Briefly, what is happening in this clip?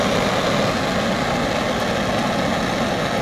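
Propane torch flame burning steadily with a continuous rushing noise while it heats a copper sweat joint for soldering.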